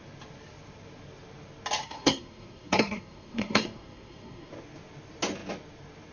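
Kitchenware clattering: clinks and knocks of dishes, containers and utensils being handled and set down, in four short clusters from about one and a half to five seconds in, over a steady low hum.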